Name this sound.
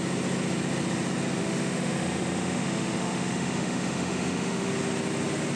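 diesel engine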